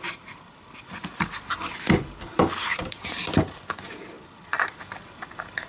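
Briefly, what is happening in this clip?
Handling sounds of checkered wooden grip panels being fitted onto an all-metal Luger P08 BB pistol and held by the grip screw: irregular clicks, taps and light scraping of wood on metal.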